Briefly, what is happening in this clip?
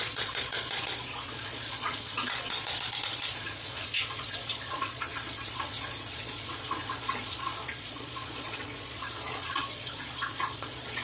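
Bathroom tap running steadily into the sink.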